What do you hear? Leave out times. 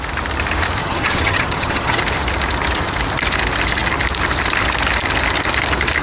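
Outdoor rural ambience fading in: a steady rush of noise with a low rumble underneath and scattered light clicks and crackles.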